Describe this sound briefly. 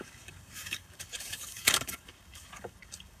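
Close-up chewing of fried fast food, irregular soft crunches and mouth noises.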